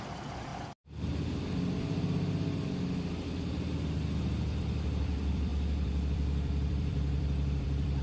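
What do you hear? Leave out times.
A passenger train rolls past with a low rumble. After two abrupt cuts, a diesel engine idles with a loud, steady low hum, heard from inside a railway passenger carriage.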